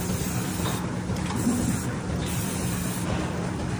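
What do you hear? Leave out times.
Milking parlour equipment running: a steady hiss of vacuum and air from the milking units.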